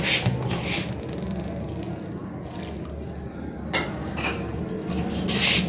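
A hand working a crumbly flour, semolina and ghee mix in an aluminium pot, with a little water tipped in from a cupped palm dripping and splashing into it. The rubbing and squishing comes in short rustling bursts, the loudest near the end.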